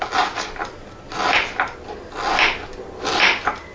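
Kitchen knife slicing an onion on a wooden chopping board: a series of cuts, each ending in a sharp knock of the blade on the board, roughly one a second.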